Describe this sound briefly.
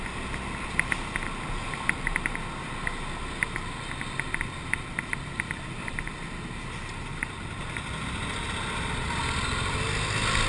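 Motorcycle engine running under way, with wind and road noise on the microphone.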